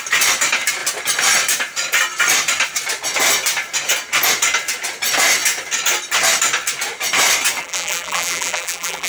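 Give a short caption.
Maina automatic handloom being worked: a continuous rattling clatter of clicks and knocks from the loom's moving parts.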